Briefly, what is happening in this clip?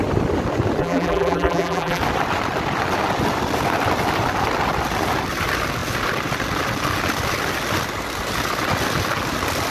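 Bajaj Pulsar 220F motorcycle riding along a paved road: its single-cylinder engine is running under way, heard through steady wind and road noise on a handlebar-mounted microphone.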